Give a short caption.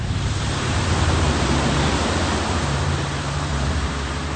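An engine running steadily, mixed with people's voices; the sound changes abruptly several times.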